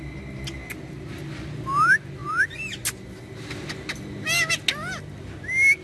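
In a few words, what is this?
parakeet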